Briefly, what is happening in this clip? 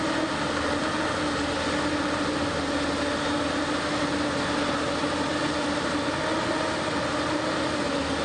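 CAT 320C hydraulic excavator's diesel engine running steadily under digging load, with a constant humming tone over the rumble.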